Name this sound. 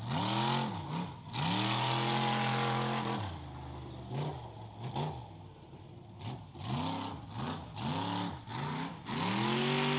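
truck engine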